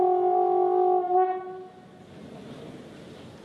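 Trombone holding one long, steady note that stops about one and a half seconds in, leaving only faint sound.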